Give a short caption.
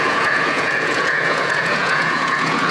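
O gauge three-rail model train running steadily along the track, its wheels rolling and clicking over the rail joints, heard close up from a camera riding on a flat car in the train.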